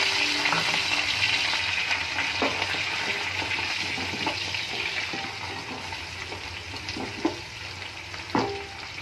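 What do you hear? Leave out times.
Chopped onions sizzling as they hit hot oil in a pan.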